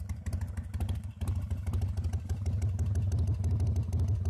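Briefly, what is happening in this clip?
Harley-Davidson Sportster 1200 Seventy-Two's air-cooled V-twin with a Screamin' Eagle kit, idling.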